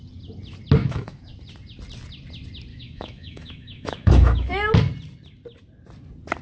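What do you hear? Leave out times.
A basketball thumping as it is bounced and shot: several sharp knocks.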